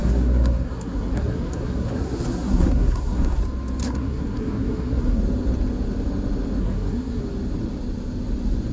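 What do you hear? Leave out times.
Steady engine and road noise from inside a car driving at low speed.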